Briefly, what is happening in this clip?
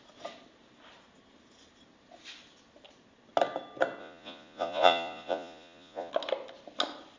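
Ceramic and enamel kitchenware clinking and knocking as a wooden spoon works cubed butter out of a ceramic pot into an enamel bowl. The clinks are scattered, some with a brief ring.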